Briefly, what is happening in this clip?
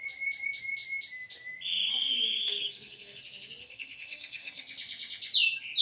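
A songbird singing. A few short falling whistles come first.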